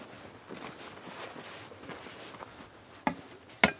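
Two sharp metal knocks about half a second apart near the end, as a steel shovel blade is set down on a rusty steel burn barrel. The second knock is the louder.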